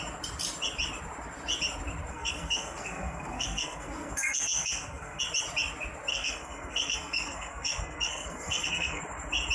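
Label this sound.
bulbul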